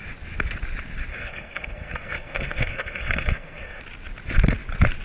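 Mountain bike rolling fast over a leaf-strewn dirt trail: tyres crunching through dry leaves while the bike rattles with many small clicks and knocks, and two heavy thumps about four and a half seconds in, half a second apart, as it jolts over bumps.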